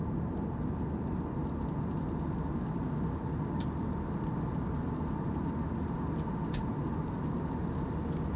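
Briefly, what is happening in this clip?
Jet airliner cabin noise: the steady roar of the engines and airflow heard inside the cabin from a window seat, with a faint steady hum and a few faint ticks.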